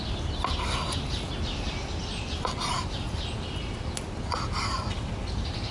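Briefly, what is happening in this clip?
Knife cutting through a mushroom onto a wooden cutting board.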